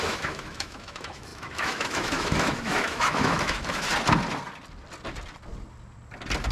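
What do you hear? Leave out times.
Rustling and crunching of dry brush and debris.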